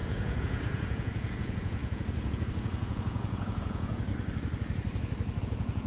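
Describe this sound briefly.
Small garden-tractor engines running steadily as the tractors drive along, a continuous low engine drone.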